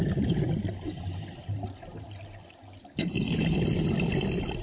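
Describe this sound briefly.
Scuba breathing underwater through a regulator.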